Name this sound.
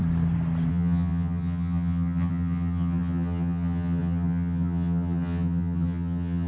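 machine hum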